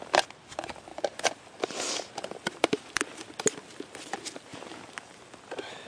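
Campfire crackling under a steaming cast iron pan: irregular sharp pops and clicks, with a couple of brief hisses.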